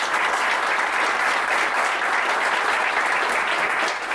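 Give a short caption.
Audience applauding, the clapping starting a moment in.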